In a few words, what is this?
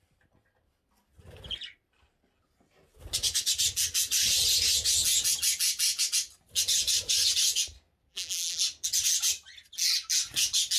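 budgerigar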